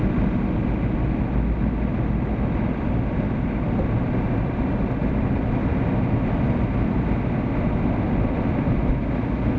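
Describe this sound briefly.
Car driving on a wet road, heard from inside the cabin: steady engine hum with tyre and road noise.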